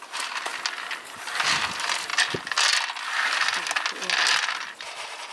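Hazelnuts clicking and rattling against a metal tray as hands rub and pick through them, stripping off their papery skins. Scattered sharp clicks with a few louder bursts of rattling.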